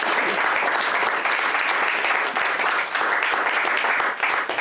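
An audience applauding: loud, dense, steady clapping.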